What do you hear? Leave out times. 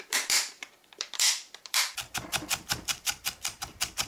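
Kitchen knife chopping on a cutting board.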